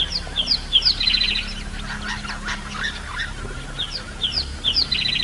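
A songbird sings the same short phrase twice, about four seconds apart: three quick descending whistled notes followed by a fast rattle.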